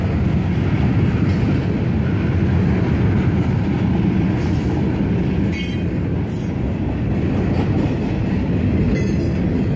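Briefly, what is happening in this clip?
Freight cars of a long mixed train, covered hoppers and bulkhead flatcars, rolling past at steady speed: a continuous rumble of steel wheels on rail with clickety-clack over the joints.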